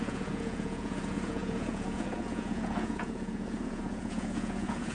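Backhoe's diesel engine running steadily as its arm works the bucket beside the pit.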